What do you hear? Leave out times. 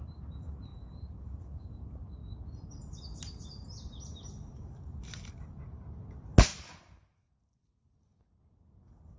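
Loading clicks and taps of a black-powder Civil War rifle-musket.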